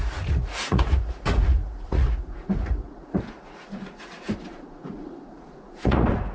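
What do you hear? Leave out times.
Sawn wooden boards being handled and dropped, giving sharp wooden knocks and clatter.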